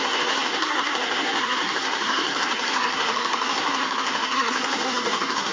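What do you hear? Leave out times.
VST Shakti 130 DI power tiller's single-cylinder diesel engine running steadily while the tiller rotavates soil.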